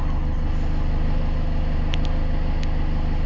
Sound effects > Other mechanisms, engines, machines
clip auto (23)
Avensis, Auto, Toyota